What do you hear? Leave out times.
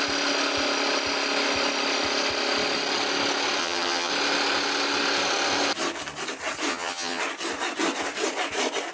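A small handheld power saw runs steadily as its blade cuts through foam board.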